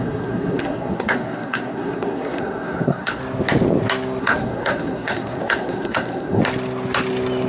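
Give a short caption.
Axe chopping wood: a few scattered strikes.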